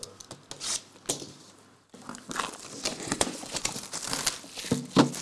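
Clear plastic shrink wrap on a trading-card box crinkling and crackling as it is cut open and peeled off. The crinkling is lighter at first, pauses briefly, then grows dense, and a sharper tap comes near the end.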